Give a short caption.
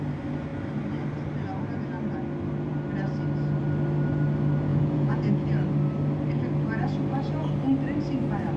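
Renfe Civia class 464 electric multiple unit slowing to a stop at the platform.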